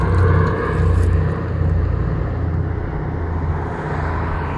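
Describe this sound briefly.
Douglas C-47/DC-3's twin Pratt & Whitney R-1830 radial engines droning low and steady as the aircraft flies away after a low pass, fading gradually.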